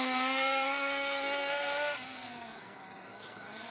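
Alpha Plus two-stroke nitro glow engine in an RC buggy, running at part throttle, then let off about two seconds in: the pitch falls and the sound fades, rising again near the end as the throttle comes back on. The engine is being broken in on a rich needle setting, still blowing smoke.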